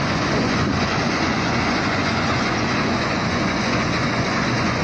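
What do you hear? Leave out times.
Heavy farm harvest machinery running steadily at work, its engine and mechanism making a dense, even noise, with a few brief knocks.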